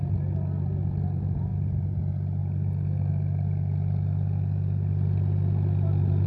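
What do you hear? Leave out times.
John Deere 5204 tractor's diesel engine running steadily under load as it pulls a 22-disc harrow through the soil.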